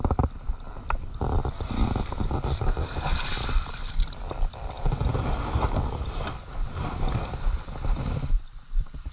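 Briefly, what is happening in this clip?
Wind rumbling on the microphone over river water sloshing close by, with scattered small knocks.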